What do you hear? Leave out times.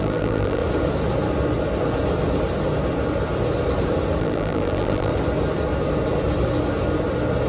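Dexter T900 commercial front-load washer spinning its drum at speed: a steady motor hum with the rush of the turning drum, running without pauses or reversals.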